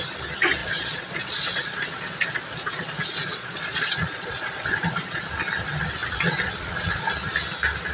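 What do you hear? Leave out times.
A pot of fish and eggplant in coconut milk boiling on the stove: a steady hiss with scattered small bubbling pops.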